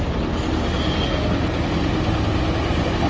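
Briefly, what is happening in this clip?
Heavy diesel engines of a Kobelco SK380XD excavator and a dump truck running steadily while the excavator loads sand into the truck.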